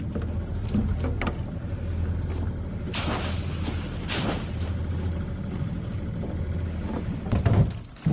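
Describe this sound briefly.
Small outboard motor idling with a steady low hum while a hoop net is hauled out of the water over the side of a boat, water splashing and pouring off the mesh, with a few sharp splashes and knocks.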